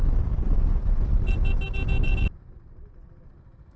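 Wind rumble on the riding camera's microphone at highway speed, with a vehicle horn sounding a rapid string of short toots about one and a half seconds in. The loud rumble and the horn cut off suddenly just past halfway, leaving only faint background noise.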